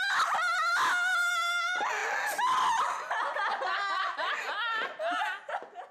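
Two girls laughing hard. It opens with a high-pitched squeal of laughter held for about two seconds, then goes into breathless, broken giggling that fades a little near the end.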